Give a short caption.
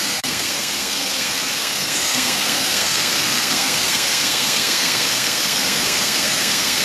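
Steady rushing of flowing water, an even hiss with no rhythm.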